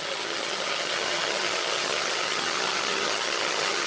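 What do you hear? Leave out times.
Dayton electric fan running with its blades pitched steeper to load the motor: a steady rush of moving air over a faint motor hum.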